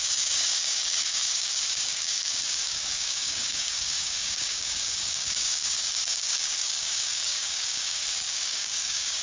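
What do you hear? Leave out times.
Beef steaks frying in herb butter in a hot cast-iron pan: a steady sizzle with scattered small crackles and spits.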